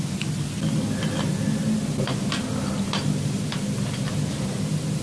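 Irregular small clicks and taps as a tool and fingers work the terminal of a plastic wall light-switch module to free a loose wire that has overheated. The clicks come over a faint low hum.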